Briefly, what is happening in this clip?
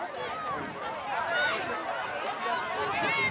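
Overlapping shouts and calls from spectators and players at a youth soccer match, several voices at once with no single clear speaker.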